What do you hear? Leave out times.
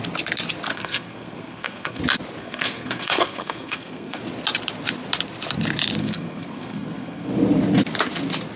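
Hands scooping sticky slime out of a plastic compartment container and handling the plastic.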